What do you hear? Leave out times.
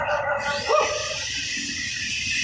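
A dog barking in several short bouts.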